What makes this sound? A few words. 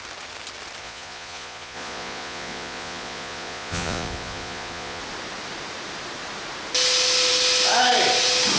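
ambient noise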